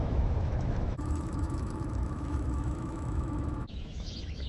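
Wind and rolling rumble of a bicycle ride. About a second in this cuts abruptly to a steady mechanical hum with fast, fine ticking, which stops suddenly just before the end. Then small birds start chirping.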